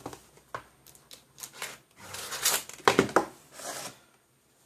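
Cardboard DVD box set being turned over and its inner case slid out of the slipcase: card scraping and rubbing against card, with a few light knocks on the wooden tabletop. The loudest scraping comes just past the middle.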